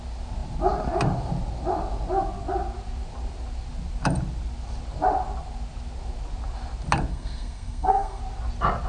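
A dog barking in short bursts, several times, with a few sharp clicks about three seconds apart.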